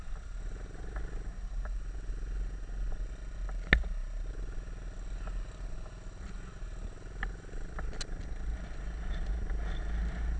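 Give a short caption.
Small trail motorbikes running along a bumpy dirt track, with wind buffeting the microphone as a heavy low rumble and scattered knocks and rattles from the bikes going over the ruts.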